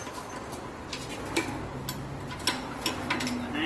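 Irregular sharp metallic clicks and knocks from hand tools and the old exhaust pipe being worked loose under a Toyota Highlander.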